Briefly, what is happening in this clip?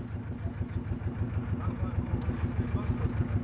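A boat engine running with a rapid, even throb.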